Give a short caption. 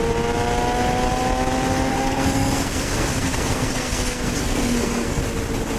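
Suzuki GSX-R 750 inline-four engine running at freeway speed, its pitch climbing and falling with the throttle.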